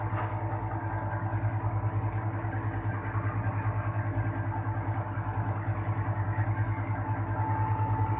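Panasonic split air conditioner's outdoor unit running during a refrigerant charge: a steady low compressor hum with the condenser fan. A thin steady tone joins in near the end.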